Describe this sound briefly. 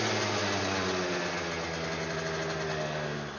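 Derbi Atlantis 50 scooter's 50cc two-stroke engine, hot and on its standard exhaust. It gives a few quick blips.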